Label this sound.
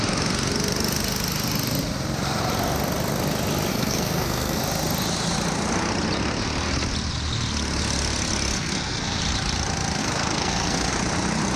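go-kart engine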